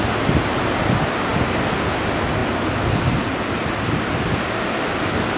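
Wind buffeting the microphone over a steady wash of surf breaking on a beach. The sound cuts in suddenly at the start.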